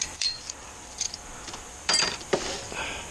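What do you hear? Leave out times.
Sharp metallic clinks and taps of brake pads and caliper parts being handled at a motorcycle's front brake caliper during pad removal.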